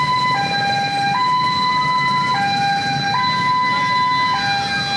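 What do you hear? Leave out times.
Vehicle sirens.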